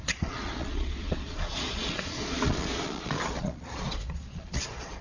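Kittens play-fighting on a tiled floor: scuffling and fur-and-fabric rustling, with a few sharp knocks.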